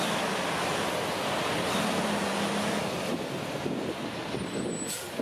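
Western Star dump truck's diesel engine running and its tyres rolling as it pulls past close by. A short hiss of air comes near the end.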